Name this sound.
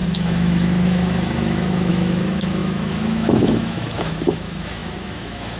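vehicle engine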